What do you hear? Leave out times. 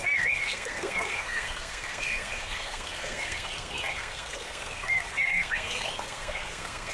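Birds chirping: many short, quick calls come and go throughout over a faint steady hiss.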